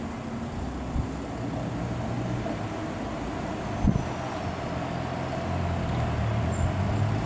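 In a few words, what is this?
rumble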